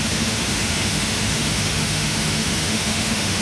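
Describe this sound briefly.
Paper machine running at production speed, about 810 m/min, making 80 gsm paper: a steady, loud rushing noise over a low hum whose tones come and go.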